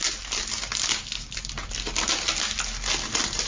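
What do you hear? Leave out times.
Plastic shrink-wrap film being peeled and torn off a CD jewel case, with a rapid, irregular crinkling.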